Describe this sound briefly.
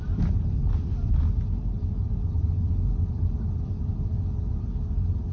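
Low road and tyre rumble inside a Tesla's cabin as it rolls along at low speed.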